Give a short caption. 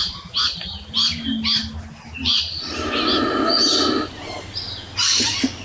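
Wild birds calling in open woodland, with rapid high trills and short repeated chirps one after another.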